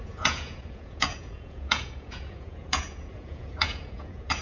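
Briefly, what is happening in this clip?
Sledgehammer blows driving a tent stake into the ground.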